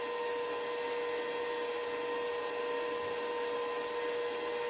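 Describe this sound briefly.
Electric stand mixer beating buttercream frosting, its motor giving a steady whine.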